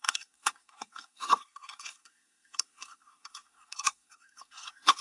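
Clear plastic lure packaging crackling and crinkling as it is handled and pulled open by hand: irregular sharp clicks and rustles, loudest about one and a half seconds in and again near the end.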